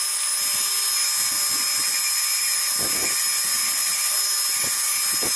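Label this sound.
belt grinder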